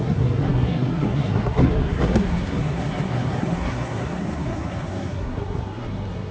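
Steady low hum of an electric regional train, a Siemens Desiro HC, standing at the platform, heard from its open doorway and vestibule. Two knocks about one and a half seconds in, half a second apart, from stepping aboard.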